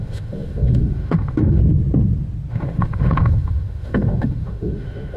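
Handling noises in a small boat as a crappie is held and unhooked: about a dozen scattered knocks and clicks, the loudest about one and three seconds in, over a low steady rumble.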